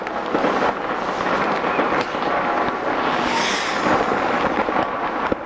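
Fireworks and firecrackers going off all over a city: a dense, continuous crackle of many overlapping bangs and pops, with a brief hiss about three and a half seconds in.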